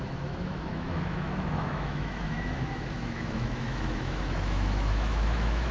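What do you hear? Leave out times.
Car engines pulling away and accelerating past.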